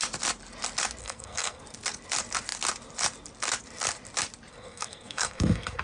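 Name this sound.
speed cube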